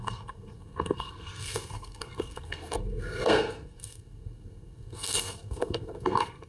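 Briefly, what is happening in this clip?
Small plastic containers of slime toppings (sprinkles, foam beads, glitter) being handled and emptied into a glass tray of slime: irregular bursts of handling noise, some short and sharp, with quiet gaps between.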